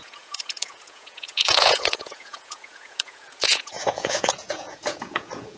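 Handling noise as a USB charging cable is plugged into a smartphone and a small plastic inline USB voltmeter-ammeter is picked up: scattered clicks and rustles, with the loudest knock about one and a half seconds in and another sharp click near the middle.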